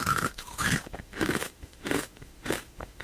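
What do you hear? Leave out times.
Close-miked crunching and chewing of square potato and sweet potato chips with closed lips: a steady crackle of small crunches.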